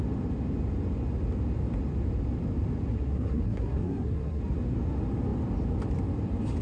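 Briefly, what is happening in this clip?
Steady cabin roar of an Airbus A320 in flight shortly after takeoff, heard from a seat by the wing: the jet engines and the rush of air over the fuselage. It holds at an even, loud level.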